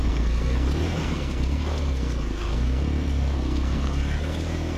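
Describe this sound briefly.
Hero Xpulse 200's single-cylinder engine pulling the motorcycle up a rough off-road climb, its revs rising and dropping with throttle and gear changes, with wind and ride noise over it.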